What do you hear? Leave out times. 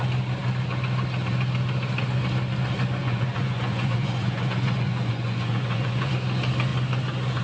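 Rice combine harvester's diesel engine running at a steady, unbroken drone as the machine travels slowly along a road.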